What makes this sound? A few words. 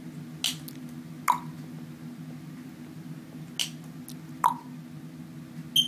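parakeet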